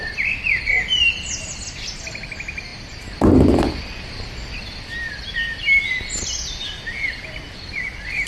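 A single hollow thud as a toy dinosaur is dropped into a cardboard box, about three seconds in. Birds chirp faintly in the background.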